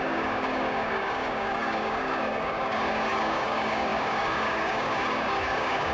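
Underwater cavitation cleaning jet running steadily, a dense, even roar with a hum through it, as the lance blasts marine growth off an anchor chain.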